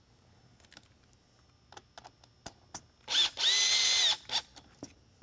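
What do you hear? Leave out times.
Cordless drill/driver driving four mounting screws into a plastic beacon base.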